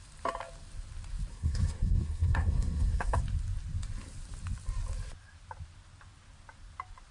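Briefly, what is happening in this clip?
A spatula stirring chopped liver and kidney in a metal pan over a campfire, with irregular clicks and scrapes against the pan and a light sizzle.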